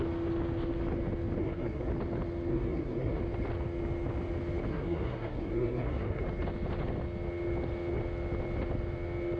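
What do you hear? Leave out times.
Small boat's outboard motor running at a steady cruise, one constant drone that does not change in pitch, with wind buffeting the microphone.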